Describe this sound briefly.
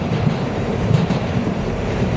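New York City subway train running at speed, heard from inside the car at the front window: a steady rumble of wheels on rail with occasional clicks over the track.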